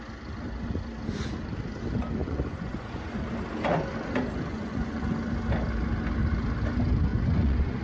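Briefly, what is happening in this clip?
Bobcat E42 mini excavator's 42 hp Doosan diesel running while the boom, arm and bucket are worked hydraulically, with a steady droning tone under the engine. A few short knocks come through.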